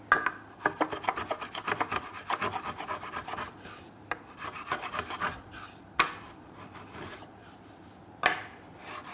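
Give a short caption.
A flush-trim saw and a small block plane working wooden wedges and tenon ends flush with the surface: repeated rasping strokes on the wood in uneven runs with short pauses, and a few sharp knocks.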